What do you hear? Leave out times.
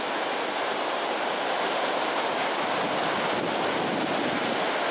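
The Ogwen waterfall's white water pouring down its rock chutes.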